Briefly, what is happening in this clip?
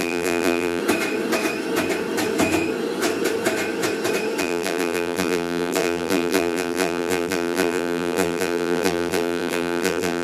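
Electric mixer grinder running, grinding soaked leftover rice into a paste: a steady motor whine with many sharp ticks of grains hitting the jar.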